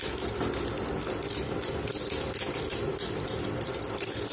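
A small plastic saffron box and its wrapping being handled and opened by hand: a run of irregular sharp clicks and crackles, clustering more densely near the end.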